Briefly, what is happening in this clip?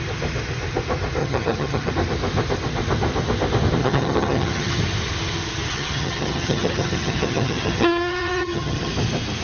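Narrow-gauge steam locomotive working, its exhaust beats mixed with steam hissing.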